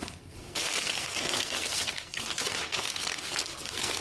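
Crumpled newspaper packing rustling and crinkling as hands dig through it in a cardboard box, starting about a second in and running on in a dense crackle.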